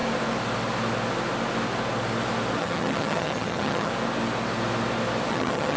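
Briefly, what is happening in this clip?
Tractor engine running at a steady speed, an even hum that does not change.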